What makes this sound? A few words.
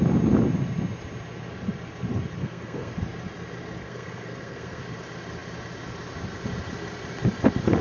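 vehicle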